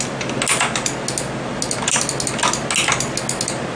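Computer keyboard keys clicking in short irregular clusters, a dozen or so sharp keystrokes spread across the few seconds.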